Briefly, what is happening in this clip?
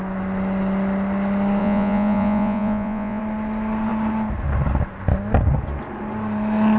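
Audi RS 4 Avant Competition Plus's twin-turbo V6 under hard acceleration in two runs, its note climbing through the gears with a quick drop in pitch at each upshift.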